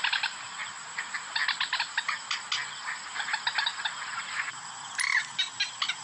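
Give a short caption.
Common moorhen calls from a lure recording: clusters of short, sharp call notes repeated at irregular intervals over a steady hiss.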